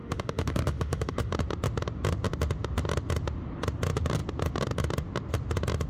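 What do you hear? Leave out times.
Aerial fireworks display: a rapid, continuous run of shell bursts, bangs and crackling overhead.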